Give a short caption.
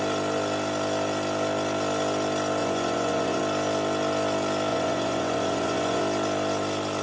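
Fortress 5-gallon, 1.6 HP air compressor running steadily as it pumps up the tank. Its faulty pressure switch is not cutting the motor off at the rated 225 psi.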